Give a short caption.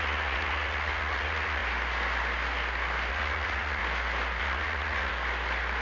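A banquet audience applauding, a steady even clapping that breaks out right after the toast is proposed and keeps going, over a low steady hum in the old broadcast recording.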